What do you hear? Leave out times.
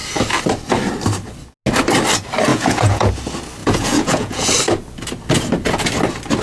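Shrink-wrapped cardboard boxes of trading cards being picked up, handled and set down on a table: irregular knocks and thunks among handling noise. The sound cuts to dead silence several times.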